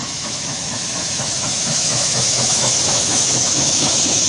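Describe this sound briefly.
Steam-hauled heritage train passing through the station.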